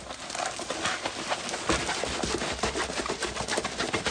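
Diamond painting canvas with its plastic cover film being rolled backwards to make it lie flat, rustling with many small irregular clicks.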